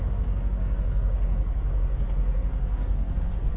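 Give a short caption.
Scania S500 truck's 13-litre straight-six diesel running under way, heard inside the cab as a steady low rumble with road noise.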